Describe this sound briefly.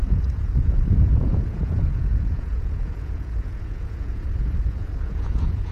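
Wind buffeting the microphone in gusts.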